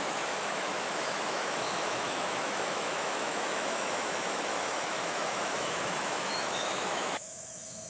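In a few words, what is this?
forest ambience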